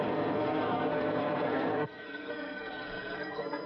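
A Sikorsky H-34 helicopter's engine and rotors running loud and steady. About two seconds in, this cuts off abruptly to a quieter office where a desk telephone rings for about a second and a half.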